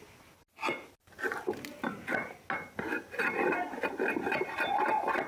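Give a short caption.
Curved hand blade knocking and chopping into a coconut palm frond stalk laid over a log: irregular sharp strikes of metal on wood, with a few hammer-like blows among them.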